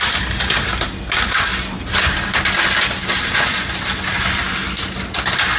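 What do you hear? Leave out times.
Plastic bag of whole coriander seeds crinkling and rustling as the seeds are poured into a mortar, with many light ticks of seeds landing.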